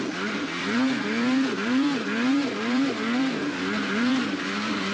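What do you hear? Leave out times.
Ski-Doo snowmobile engine with the throttle worked on and off over and over.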